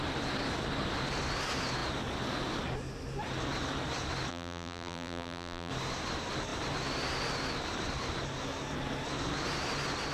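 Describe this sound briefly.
Snowmobile running steadily along a trail.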